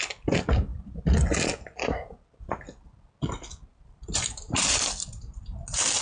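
Footsteps crunching through dry fallen leaves, a dozen or so uneven steps.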